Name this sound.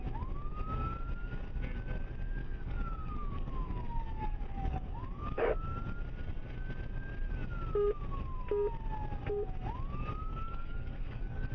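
siren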